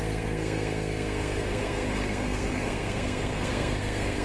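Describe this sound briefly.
Automatic CVT scooter fitted with an aftermarket DSM exhaust (a copy of a CMS pipe), ridden at an easy cruise.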